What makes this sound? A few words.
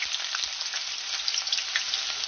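frying onions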